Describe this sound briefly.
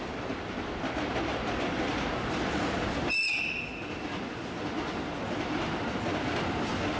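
A freight train of cement hopper wagons hauled by a JR Freight EF510-500 electric locomotive rolling past, with a steady rumble and clatter of wheels over the rail joints.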